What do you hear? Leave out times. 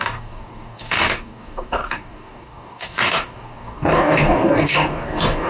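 Soft plastic clicks and taps as the stick-lids are pulled off a plastic popsicle mould and set down.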